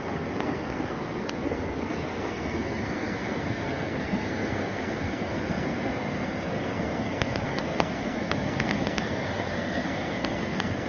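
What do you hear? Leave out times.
Swollen creek in flood: fast, muddy floodwater rushing steadily over rocks and flooded grass.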